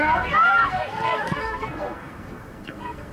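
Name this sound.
players shouting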